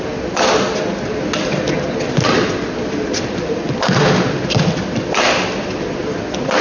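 Badminton rackets striking a shuttlecock in a long doubles rally: about six crisp, sharp hits, one every second or so, each with a short echo.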